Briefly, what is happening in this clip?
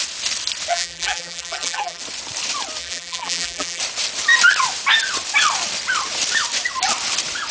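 Lagotto truffle dog whining in short, falling whimpers while it scratches and digs through dry leaf litter.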